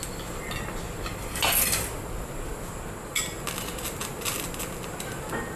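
Kitchen utensils and dishes clinking and clattering. There is one louder clatter about one and a half seconds in, then a run of light clicks and taps.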